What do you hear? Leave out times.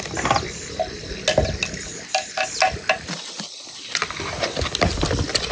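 Thin plastic cups and snap-on lids clicking and knocking as they are handled, lidded and set down on an aluminium tray: a string of irregular sharp clicks.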